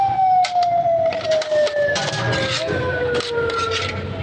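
A siren tone sliding slowly and steadily down in pitch, over repeated sharp clinks of a metal serving spoon against a large aluminium biryani pot.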